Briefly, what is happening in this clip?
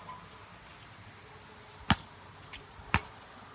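Basketball play on an outdoor court.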